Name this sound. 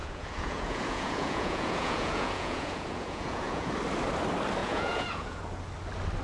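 ocean waves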